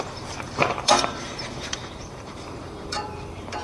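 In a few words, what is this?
metal tools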